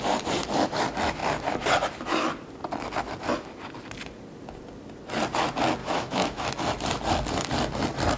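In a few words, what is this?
bread knife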